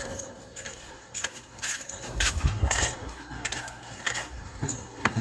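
Footsteps knocking on a wooden plank boardwalk: irregular sharp clacks about one or two a second, with heavier low thumps around the middle.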